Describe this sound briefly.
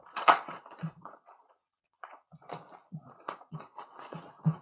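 Cellophane shrink wrap being torn and peeled off a cardboard hobby box of trading cards, with crinkling plastic.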